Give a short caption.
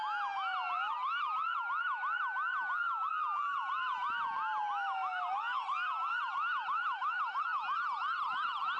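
Several police car sirens sounding at once as the cars pass, their slow rising-and-falling wails overlapping.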